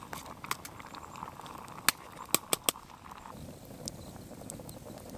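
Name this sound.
boiling pot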